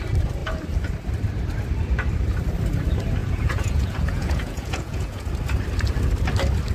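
Outdoor ambience: a low steady rumble with scattered short bird chirps.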